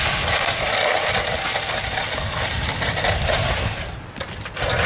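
A small pole-mounted Fresno trowel scraping steadily over the surface of fresh, stiffening concrete. It stops briefly about four seconds in and starts again near the end.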